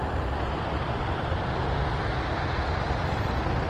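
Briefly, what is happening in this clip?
Piper J-3 Cub's engine and propeller running steadily at low power as the light airplane lands on a grass strip and rolls toward the camera, heard from a distance.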